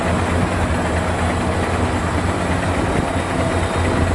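Diesel engine of a MAZ dump truck running steadily with a deep, even hum while its tipper bed is raised to dump a load of sand.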